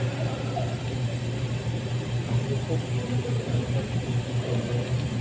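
A steady low machine hum runs throughout, with a single sharp click just after the start as a coil hold-down bolt is handled.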